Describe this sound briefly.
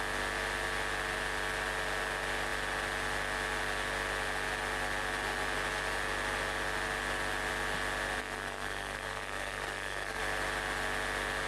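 Steady electrical mains hum with a faint hiss, unchanging throughout.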